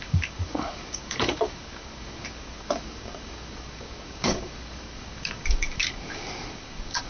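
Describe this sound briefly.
Sealed cardboard box being opened by hand: scattered faint clicks, taps and short scrapes and rustles of cardboard.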